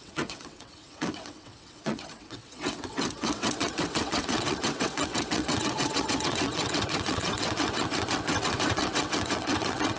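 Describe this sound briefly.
Home embroidery machine starting to stitch: a handful of slow, separate needle strokes.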